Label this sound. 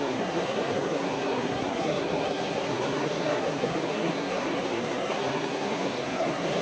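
noise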